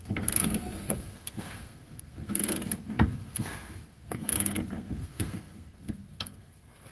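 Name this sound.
gas torch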